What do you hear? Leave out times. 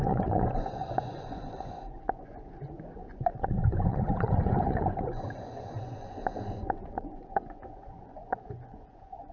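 Scuba diver breathing through a regulator underwater.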